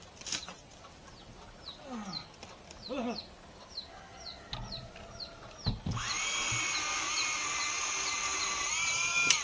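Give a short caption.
Chickens clucking over quick, repeated high chirps.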